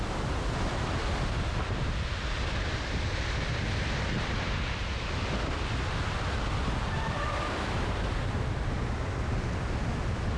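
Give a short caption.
Surf breaking on a beach, mixed with wind buffeting the microphone as a steady low rumble.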